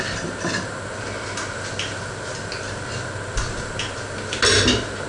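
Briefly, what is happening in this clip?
Kitchenware clattering.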